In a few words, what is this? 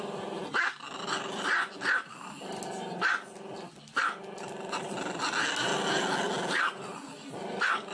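dog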